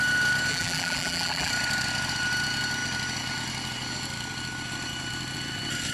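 A two-wheel hand tractor's engine running steadily under load as the tractor churns through a flooded rice paddy on cage wheels, with a steady high whine above the engine note.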